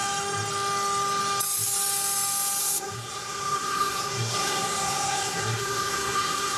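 CNC router spindle whining steadily as its small cutter mills raised letters into a wooden board, with a cutting hiss underneath and several held tones that shift in pitch now and then. A harsher, brighter hiss cuts in about one and a half seconds in and lasts just over a second.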